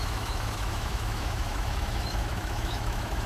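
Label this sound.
tractor engine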